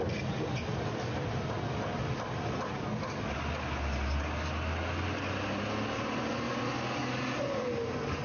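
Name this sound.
truck engine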